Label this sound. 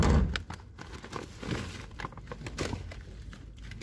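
plastic bag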